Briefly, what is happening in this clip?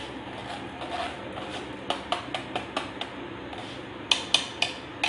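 Steel spoon clinking against a stainless-steel mesh strainer of fried moong dal as it is drained over a kadai of hot oil.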